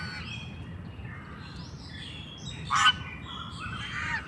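A flock of geese calling with short honks and chatter, one loud harsh honk about two and a half seconds in.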